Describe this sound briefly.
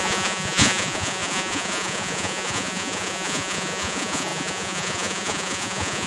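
Steady rushing water noise, unbroken throughout.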